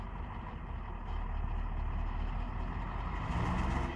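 Diesel engine of a loaded Iveco logging truck labouring as it climbs a muddy, rutted track, with a deep rumble that builds to its loudest about three and a half seconds in, then eases off near the end.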